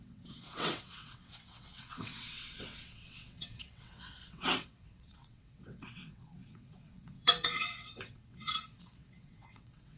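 A person chewing a mouthful of rice and cheese enchilada close to the microphone, with a few short clinks of a metal fork against the plate. The loudest clink comes about seven and a half seconds in.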